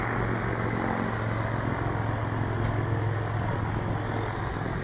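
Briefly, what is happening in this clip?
An engine running steadily: a low hum under an even rushing noise.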